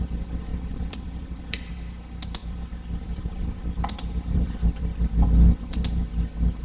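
Computer mouse clicking: about a dozen sharp clicks, several in quick pairs like double-clicks, over a low steady hum.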